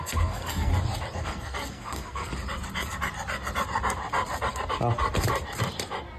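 Labrador retriever panting close by, with a few knocks and clicks.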